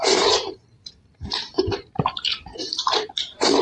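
Close-up wet chewing and lip-smacking of a mouthful of rice and curry eaten by hand, in irregular clicks and smacks. Two louder wet, noisy bursts come about half a second in and just before the end.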